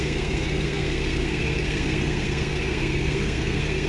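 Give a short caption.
North American T-28 Trojan's radial engine and propeller running steadily in cruise flight, heard from inside the closed cockpit as an even, unchanging drone.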